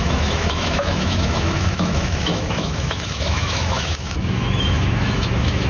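Fried rice with beef and vegetables being stir-fried in a wok: a metal spatula scraping and knocking against the pan over sizzling, with a steady low rumble underneath.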